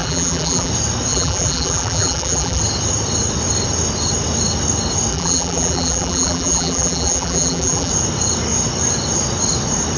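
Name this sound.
cricket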